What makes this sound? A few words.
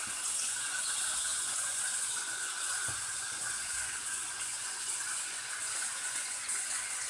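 frying food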